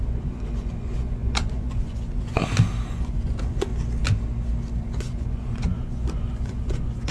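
Trading cards being flipped through by hand: scattered light clicks and slides of card against card, a slightly louder one about two and a half seconds in, over a steady low hum.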